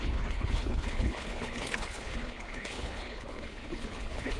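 Mountain bike rolling along a dirt singletrack: a steady rush of tyre and wind noise with a low rumble, and scattered light clicks and rattles from the bike.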